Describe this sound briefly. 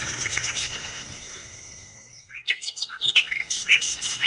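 A spotted dove cooing.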